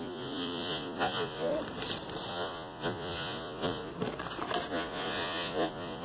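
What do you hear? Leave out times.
Paper rustling and crinkling as sheets of paper are smoothed, pressed flat and folded by hand.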